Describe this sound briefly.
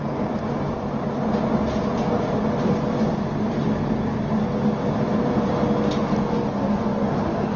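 Interior running noise of a Mercedes-Benz Citaro G articulated bus under way: its OM 457 hLA diesel and Voith automatic transmission hum steadily with several held tones.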